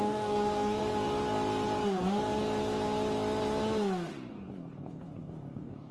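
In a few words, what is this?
chainsaw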